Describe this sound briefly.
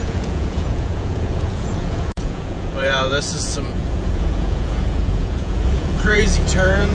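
The diesel engine of a loaded tractor-trailer heard from inside the cab, a steady low drone over road noise that rises and falls several times with engine speed on a winding mountain road.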